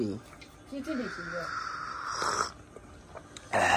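A long breathy blow across a glass of hot milky tea to cool it, then a loud slurping sip of the tea near the end.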